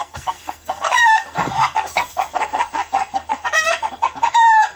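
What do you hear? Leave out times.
A flock of Fayoumi (Egyptian) chickens clucking steadily.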